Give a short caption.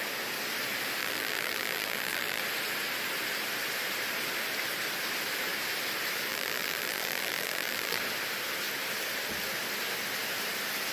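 Water pouring and splashing into a full blue plastic drum in heavy rain, a steady rushing splash.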